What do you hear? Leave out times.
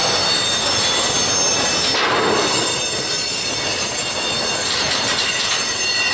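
Steel wheels of a passing intermodal freight train squealing against the rail through a sharp curve: a steady high-pitched ringing, with lower squeals that swell and fade several times.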